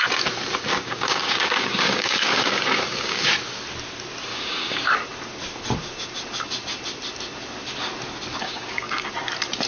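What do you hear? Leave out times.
A dog crunching a hard treat: two spells of crisp, irregular crunching.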